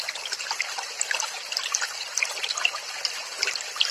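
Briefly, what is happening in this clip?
Small rocky stream trickling and babbling steadily.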